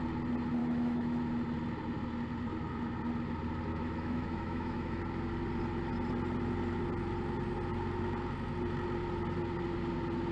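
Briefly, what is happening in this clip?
Motorcycle engine running at road speed, heard from behind the windshield over steady wind and road noise.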